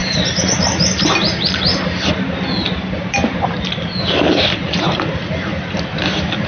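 A small bird calling: a quick run of about eight short, high, falling chirps about half a second in, with fainter single calls before and after. Beneath it are the soft clicks of someone eating watery rice by hand, and a brief louder mouth noise about four and a half seconds in.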